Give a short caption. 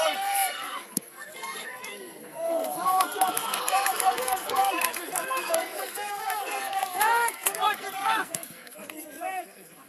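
Many overlapping voices of players and spectators shouting and calling across a football pitch.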